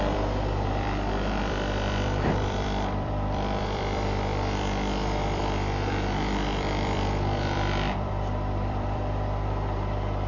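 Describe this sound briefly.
Electric motor spinning a buffing wheel with a steady hum.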